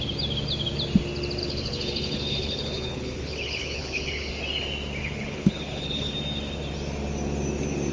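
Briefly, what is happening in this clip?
Several songbirds singing over one another, a mix of fast trills and short slurred phrases, over a steady low hum.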